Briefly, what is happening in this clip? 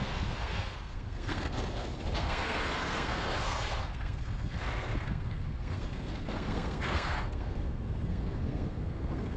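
Steady wind rumble on the microphone of a moving skier.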